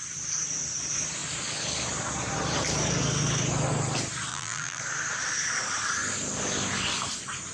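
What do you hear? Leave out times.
Steady high-pitched insect chorus droning throughout.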